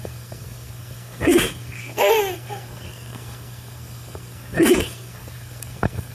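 A baby laughing and vocalising, with a short falling giggle-like cry after the first of two short loud bursts about three seconds apart.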